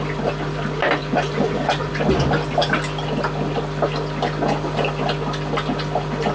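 Water splashing and dripping as a hand works in an aquarium tank, with small clicks and knocks from items set down, the sharpest about a second in. A steady low hum runs underneath.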